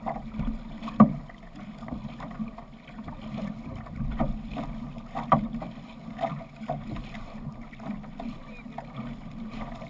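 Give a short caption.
Water rushing and splashing along a six-person outrigger canoe's hull and outrigger float as the crew paddles.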